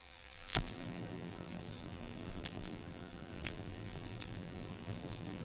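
Flame of a burning hand-held torch, a steady rushing noise with a few sharp crackles, starting with a sharp click about half a second in.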